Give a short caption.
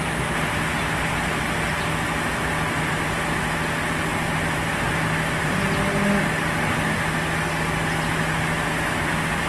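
Fire-engine pump engine running steadily under a hiss of water spray.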